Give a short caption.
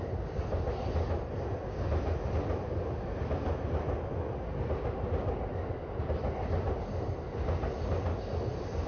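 Electric commuter train running through a railway level crossing: a loud, steady rumble with wheels clacking over the rail joints.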